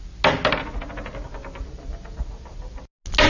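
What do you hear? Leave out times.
Marbles dropping onto a wooden floor, bouncing and clattering.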